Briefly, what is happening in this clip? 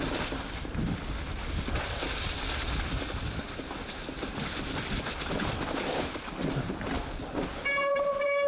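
Mountain bike riding over a trail: steady rolling noise with knocks and rattles.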